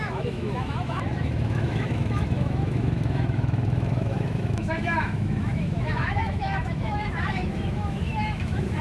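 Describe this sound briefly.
Busy open-air market ambience.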